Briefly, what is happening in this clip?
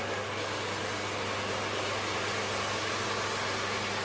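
Handheld hair dryer blowing steadily on hair worked over a round brush: a constant rush of air over a low motor hum.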